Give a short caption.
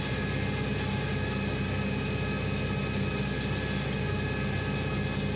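Farm tractor engine running steadily under load while towing and powering a round baler through its PTO shaft, baling hay. A constant drone with several steady higher whines over it, unchanging throughout.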